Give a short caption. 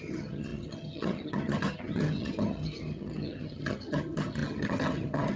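Irregular small clicks and taps of a screwdriver working the screw terminals on an access-control circuit board as wires are fitted, with light handling noise.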